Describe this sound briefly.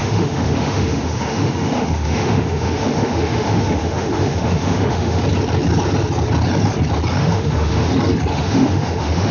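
Big-block Chevrolet V8 on an engine dyno, running steadily on its first start-up.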